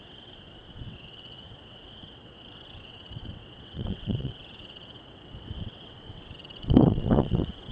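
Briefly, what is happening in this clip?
A chorus of frogs calling in a steady, pulsing high trill. Short bursts of low rumbling noise.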